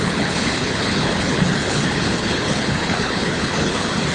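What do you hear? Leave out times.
Freight train of flat wagons loaded with long steel rails rolling slowly past, a steady noise of wheels running over the track.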